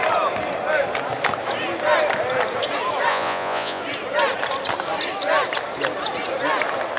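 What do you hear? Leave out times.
Basketball being dribbled on a hardwood court, with many short sneaker squeaks and scattered voices from players and spectators.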